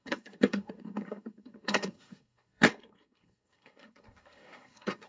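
A few clicks and knocks of wires and plugs being handled and fitted, with the sharpest knock about two and a half seconds in.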